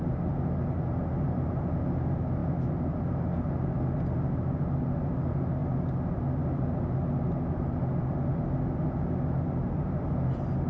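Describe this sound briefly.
Steady cabin noise inside a Boeing 737-800: the CFM56 engines' low, even drone, unchanging throughout.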